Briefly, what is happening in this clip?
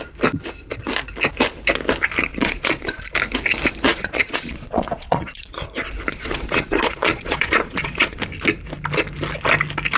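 Close-miked chewing of crunchy deep-fried chicken feet.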